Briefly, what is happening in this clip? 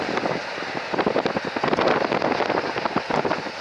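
Union Pacific double-stack container train rolling past: a steady rush of steel wheels on rail, thick with quick clicks and knocks from the cars.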